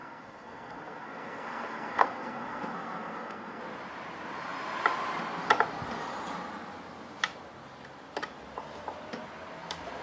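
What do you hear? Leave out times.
Hand screwdriver working the screws of a control board on a Tesla drive unit's inverter: scattered sharp clicks and taps of the tool on screws and metal, over a soft hiss that swells and fades.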